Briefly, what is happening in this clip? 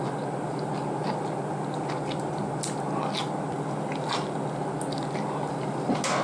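Someone eating ramen.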